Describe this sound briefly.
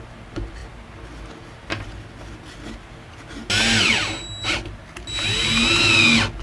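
Cordless drill running in five bursts, its motor whine rising and falling as it bores holes through a plastic plate.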